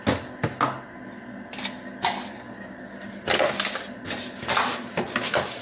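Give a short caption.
A metal spoon stirs and scrapes a wet cornmeal batter in a plastic mixing bowl, with irregular clicks and soft scrapes as it knocks against the bowl.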